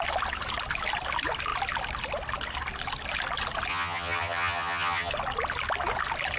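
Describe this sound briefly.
Water running and trickling steadily, like a small stream splashing over rocks, with a fine crackle of many small splashes and no pause.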